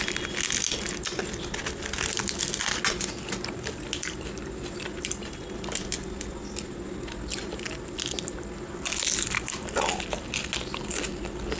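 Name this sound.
eating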